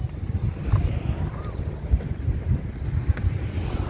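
Wind buffeting the microphone as an uneven low rumble, with a few faint clicks.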